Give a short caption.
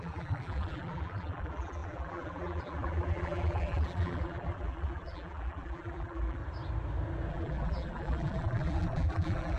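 Outdoor ambience: a low, distant rumble that swells and fades several times.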